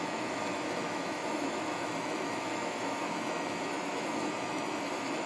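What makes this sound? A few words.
drill press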